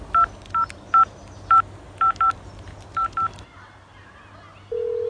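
Mobile phone keypad tones as a number is dialled: eight short two-tone beeps, some in quick pairs. About four and a half seconds in, a steady single tone starts, the call ringing out.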